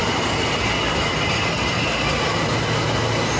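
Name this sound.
subway train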